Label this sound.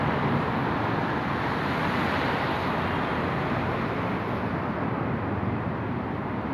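traffic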